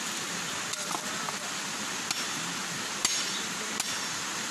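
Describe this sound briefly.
Steady rush of flowing river water.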